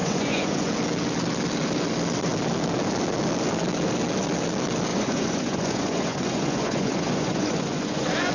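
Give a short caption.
Small propeller plane's engine droning steadily in flight, heard loud from inside the cabin over a rush of wind noise.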